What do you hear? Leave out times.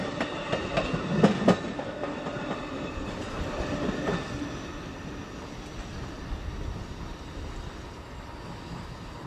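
Amtrak Silver Star passenger cars passing close at speed, their wheels clattering over the rail joints in a rapid clickety-clack.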